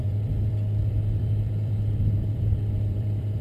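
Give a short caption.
Car running on the road with its engine and road noise.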